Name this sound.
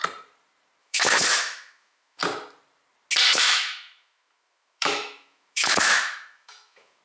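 air stapler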